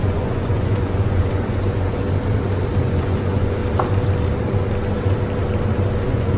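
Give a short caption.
Steady low hum with an even hiss over it, with a few faint ticks scattered through.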